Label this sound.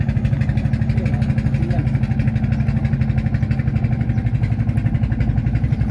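boat engine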